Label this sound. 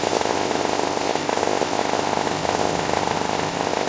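cat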